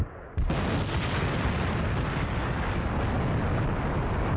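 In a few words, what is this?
artillery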